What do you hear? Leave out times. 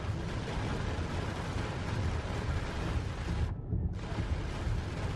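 Heavy rain pelting the windshield and roof of a moving car, heard from inside the cabin over a steady low road rumble.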